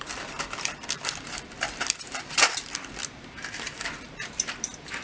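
Handling noise: a run of irregular small clicks, taps and rustles as crimp connectors, wire ends and tools are picked up and handled, with a cloth sleeve brushing close by.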